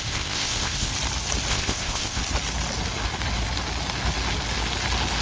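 Floor-fountain jets spraying up from the paving and falling back onto the wet stone: a steady hiss of spray with many small splashing patters.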